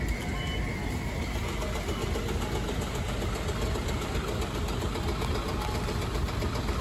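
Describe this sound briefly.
City bus engine running as the bus pulls slowly away from its stop.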